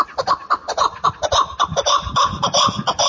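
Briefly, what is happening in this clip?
Chukar partridge calling.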